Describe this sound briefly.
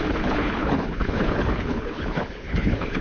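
Mountain bike riding fast down a rough dirt trail: continuous rolling tyre and rattle noise with frequent knocks and clatters from the bike over roots and rocks.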